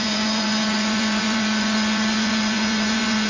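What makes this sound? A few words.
orbital sander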